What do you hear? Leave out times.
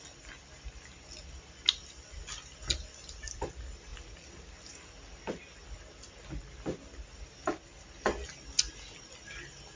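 Noodle broth simmering in an aluminium pot, with irregular small pops and plops from the bubbling liquid.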